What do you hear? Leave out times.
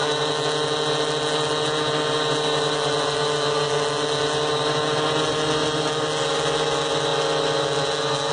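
Blade Chroma quadcopter hovering in place: the steady buzzing whine of its four electric motors and propellers, holding an even pitch.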